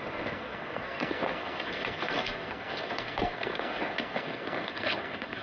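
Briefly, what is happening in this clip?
A horse splashing through a shallow river, a steady wash of spray broken by many short splashes of its hooves.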